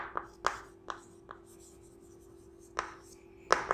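Chalk writing on a chalkboard: short taps and scratchy strokes, a cluster in the first second and a half, a pause, then more strokes near the end. A faint steady hum runs underneath.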